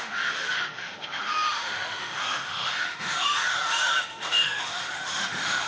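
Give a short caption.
A flock of domestic geese honking, many calls overlapping without a break.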